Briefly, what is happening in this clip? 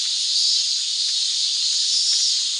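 Summer cicadas in chorus: a dense, steady, high-pitched buzzing hiss with a pulsing shimmer on top.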